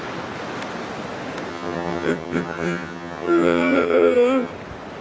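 Strong gusty wind rushing over the microphone with shore surf beneath, a steady roar of noise. About three and a half seconds in, a wavering, slightly falling vocal 'oooh' sounds for about a second, the loudest thing here.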